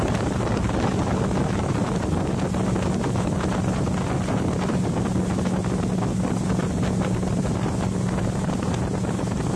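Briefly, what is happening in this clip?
Tow boat's engine running steadily at speed, a low even drone that holds constant, mixed with wind buffeting the microphone and the rush of the boat's wake.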